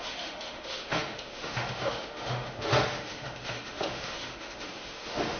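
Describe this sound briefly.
Stainless steel grill box of an electric countertop cooking appliance being turned upside down and set in place by hand: a series of irregular metal knocks, clunks and scrapes.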